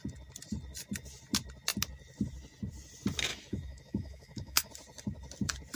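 Sharp plastic clicks and taps of a smartphone's circuit board and housing being handled and pressed together, over a regular low thumping about three times a second.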